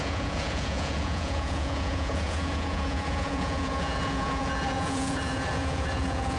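Union Pacific diesel-electric locomotives leading an intermodal freight train, passing close by with a heavy engine rumble. A steady whine comes in about one and a half seconds in.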